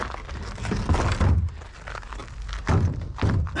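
Plastic wheelie bin being tipped over and handled on its side on gravel, giving several plastic thunks and knocks. The loudest come about a second and a half and three seconds in.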